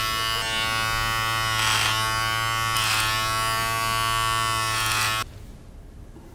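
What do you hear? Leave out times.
Electric hair clippers buzzing steadily as they cut short hair.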